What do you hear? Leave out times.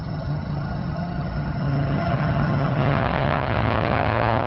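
Boeing 787-8 Dreamliner's twin turbofan jet engines at takeoff thrust as the airliner lifts off and climbs away.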